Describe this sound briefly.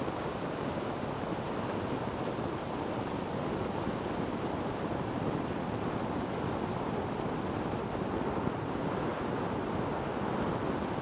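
Steady wind rush on the microphone of a camera mounted outside a car travelling at cruising speed, mixed with tyre and road noise. No distinct engine note stands out.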